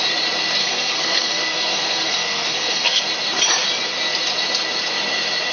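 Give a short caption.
Paper-cutting, counting and stacking machine for dough products running steadily with a high whine.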